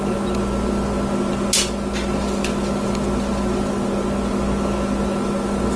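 A steady low hum, with one sharp click about one and a half seconds in and a few fainter clicks: a metal spoon tapping a stainless steel saucepan while scooping thick no-bake cookie mixture onto wax paper.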